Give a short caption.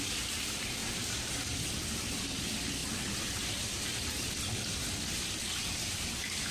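Water fountain splashing steadily, a continuous even hiss of falling water.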